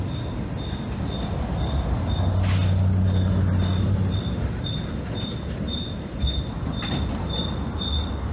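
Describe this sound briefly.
Slow freight train rolling past: a continuous rumble of steel wheels on rail.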